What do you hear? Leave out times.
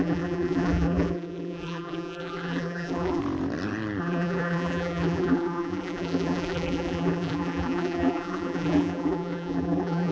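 Several dirt bike engines revving hard during an arenacross race, their pitch rising and falling with the throttle, several at once.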